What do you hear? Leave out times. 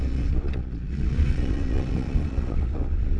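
Snowmobile at high speed on lake ice, its engine heard under a heavy rush of wind and track noise.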